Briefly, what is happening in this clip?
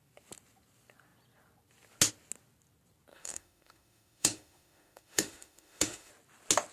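Brass knuckles striking a bar of soap on a tile floor.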